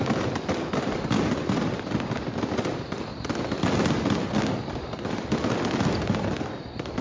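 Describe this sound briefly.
Aerial fireworks shells bursting in a dense barrage, many bangs in quick succession with no pause.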